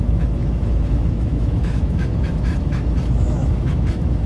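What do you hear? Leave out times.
Steady low rumble of a van driving over packed snow, heard inside the cab, with a dog panting.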